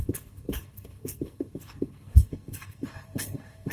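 Marker pen writing on a white board: faint, quick scratches and taps of the felt tip as each letter is stroked out. A soft low bump about halfway through.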